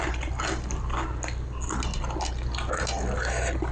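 Chewing a crispy flour-battered fried tempe gembus: irregular crisp crunches as the fried batter is bitten and chewed, over a low steady hum.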